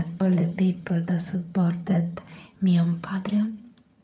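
A woman talking softly, in a steady run of short syllables with no pause until it stops near the end.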